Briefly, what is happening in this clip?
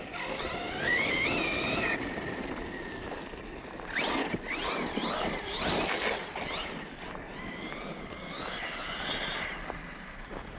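The brushless electric motor of an ARRMA Siren 6S 1/10-scale 4WD RC truck whines as the throttle is worked, its pitch rising and falling in repeated bursts.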